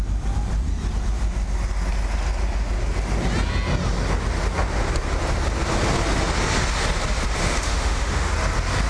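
Honda Goldwing motorcycle rolling off a ferry ramp and picking up speed on the road: a steady low rumble of engine and wind rush, growing louder about halfway through.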